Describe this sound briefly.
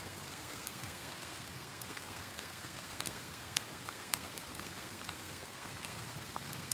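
Steady rain mixed with a crackling wood fire, with scattered sharp pops.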